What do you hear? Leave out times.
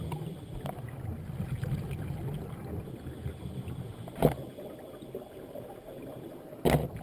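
Scuba diver breathing through a regulator underwater: a hiss on each inhale alternating with a low bubbling of exhaled air, in slow repeating cycles, with a few sharp clicks along the way.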